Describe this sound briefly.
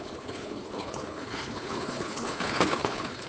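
Leafy tree branches rustling and crackling as they are pulled and stripped by hand, growing louder.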